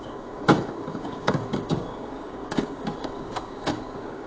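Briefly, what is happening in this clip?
Scattered sharp clicks and knocks from hands handling the plastic interior and vent cover of a Samsung refrigerator.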